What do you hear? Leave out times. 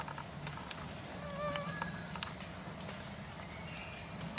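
Tropical forest insects keep up a steady, high-pitched drone at two pitches. A few sharp clicks stand out.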